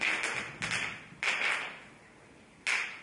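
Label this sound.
tapping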